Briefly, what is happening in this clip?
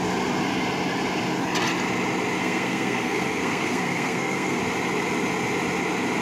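JCB 3DX backhoe loader's diesel engine running steadily while the backhoe arm works.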